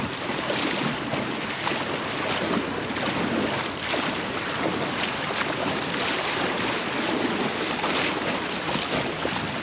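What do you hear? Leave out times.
Steady rush of churned, fast-flowing river water around a packraft running a stretch of rough water.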